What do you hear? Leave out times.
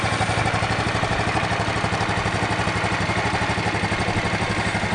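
Shineray XY250ST-3 quad's water-cooled 229 cc single-cylinder four-stroke engine idling steadily, with no revving.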